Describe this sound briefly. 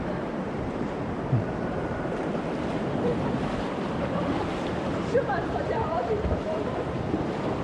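Steady rush of a fast, shallow river current.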